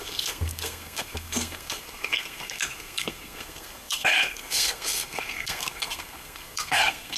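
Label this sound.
eating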